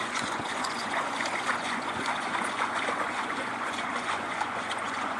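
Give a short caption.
Shallow meltwater runoff running steadily over concrete.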